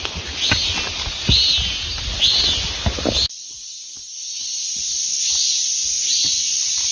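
Forest insects buzzing steadily, with a short high call repeating about every three-quarters of a second. In the first half there are close footsteps and the brushing of dwarf bamboo leaves along the trail; these stop abruptly about three seconds in, leaving the insect sound and the repeating call.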